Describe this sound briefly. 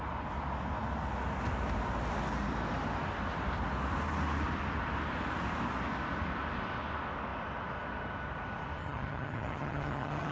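Boeing C-17 Globemaster III's four Pratt & Whitney F117 turbofan engines running as the jet rolls along the runway: a steady jet rumble and hiss that swells and eases a couple of times.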